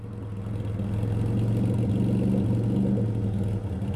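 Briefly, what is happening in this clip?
V6-swapped Toyota MR2 engine running steadily.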